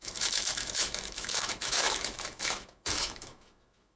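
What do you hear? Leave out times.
A foil trading-card pack wrapper crinkling and tearing as it is ripped open by hand.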